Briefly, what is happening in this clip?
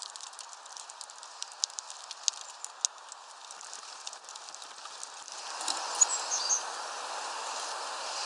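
Light rain pattering: a steady hiss with many small scattered ticks.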